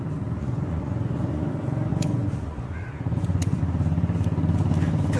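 Steady low hum of a motor vehicle engine running, with a few sharp clicks.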